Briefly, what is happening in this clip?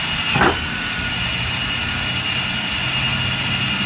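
A cordless drill boring holes in an aluminum ladder-rack bar.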